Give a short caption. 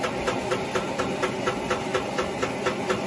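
A small engine running steadily at idle.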